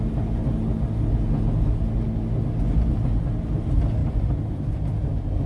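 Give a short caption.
Chevrolet Chevette's four-cylinder engine heard from inside the cabin while driving, accelerating and settling as the driver changes gear.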